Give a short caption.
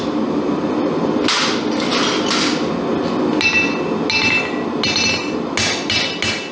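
Hand hammer striking hot damascus steel on an anvil.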